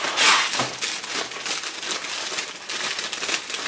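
Clear plastic kit bag with sprues inside rustling and crinkling as it is handled, a continuous crackle that is loudest about half a second in.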